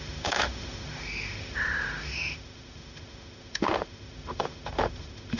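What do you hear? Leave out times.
Crows cawing several times in short calls. Two sharp clicks.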